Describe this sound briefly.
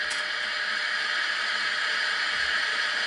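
Steady electric-locomotive whirring hum of a Class 71, played by a MarWick Soundscape sound decoder through the small speaker of a stationary Hornby OO-scale model.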